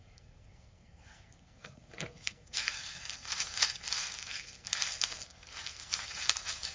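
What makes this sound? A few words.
dry leaves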